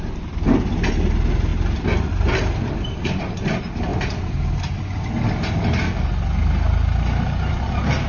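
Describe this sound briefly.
Swaraj 744 FE tractor's three-cylinder diesel engine running steadily as it pulls a loaded trolley away, with scattered clicks and knocks over the engine.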